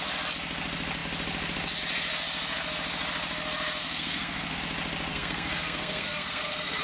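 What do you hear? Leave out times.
Large table-mounted circular saw ripping a wooden plank into strips.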